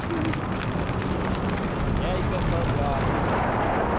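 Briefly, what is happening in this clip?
Grass fire burning through dry prairie grass.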